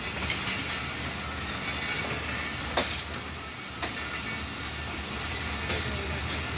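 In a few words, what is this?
train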